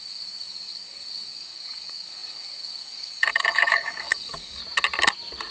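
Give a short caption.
A steady, high-pitched cricket trill throughout.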